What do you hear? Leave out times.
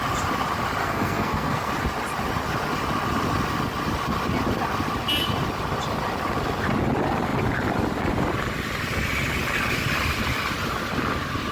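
Motor scooter on the move: its small engine runs steadily under wind and road noise, with a steady high whine throughout.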